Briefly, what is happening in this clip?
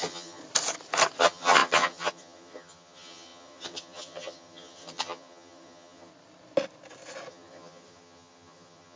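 Red plastic screw cap of a plastic oil bottle being twisted off.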